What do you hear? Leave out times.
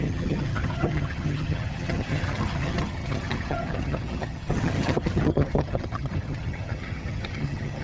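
Mountain bike riding down a rough trail: wind rushing over the GoPro's microphone, with tyre noise and rattles and knocks from the bike over rocks.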